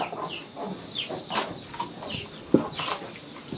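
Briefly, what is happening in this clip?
Chickens clucking in short calls that fall in pitch. Over them come a series of sharp cracks and snaps as a coconut's shell and husk are broken and peeled apart by hand.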